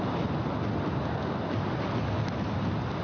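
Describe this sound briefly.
Storm at sea aboard a fishing trawler: heavy seas washing over the deck and wind rushing over the microphone. It makes a loud, steady noise of wind and water with a deep rumble underneath.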